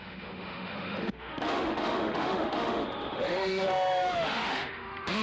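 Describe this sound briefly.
CB radio receiver on AM: static hiss swelling after one station unkeys.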